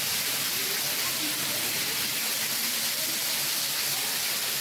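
Steady, hissing rush of a roughly 120-foot waterfall pouring into the pool below.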